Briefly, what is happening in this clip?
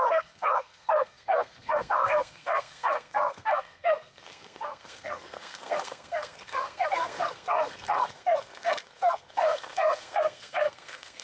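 Two young beagles giving tongue in fast, repeated chop barks while running a marsh rabbit's scent trail, a sign they are on the line.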